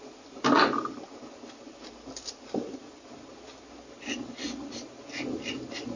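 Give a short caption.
A courgette's skin being scraped in many quick, light strokes.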